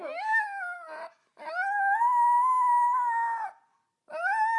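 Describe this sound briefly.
Chihuahua howling.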